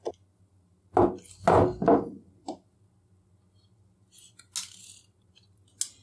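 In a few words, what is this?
hand saw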